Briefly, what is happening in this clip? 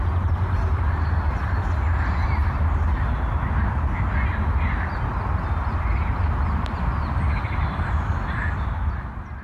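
Park ambience: birds calling faintly, crows among them, over a steady outdoor rumble of wind on the phone's microphone.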